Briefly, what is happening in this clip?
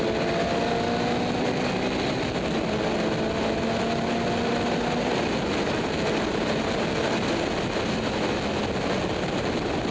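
Racing car engine running hard under heavy wind noise on board.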